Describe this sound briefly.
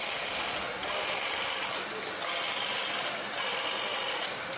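Automatic sheet-metal tapping machine running its cycle.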